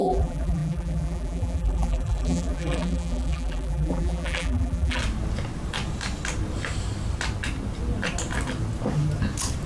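Two sharp knocks right at the start, then a long drink of malt liquor from a 24 oz can: faint swallowing gulps and mouth clicks every half second or so, picked up close to the microphone.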